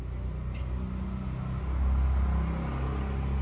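Low, steady motor rumble with a hum, swelling about one and a half seconds in.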